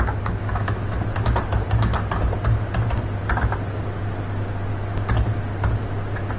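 Computer keyboard being typed on, keystrokes clicking in short irregular bursts, over a steady low hum.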